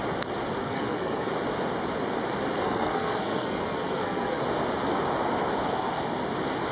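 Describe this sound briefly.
Creek in flood rushing in fast, churning whitewater: a loud, steady rush of water.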